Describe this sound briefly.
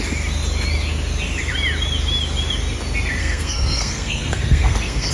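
Wild birds calling.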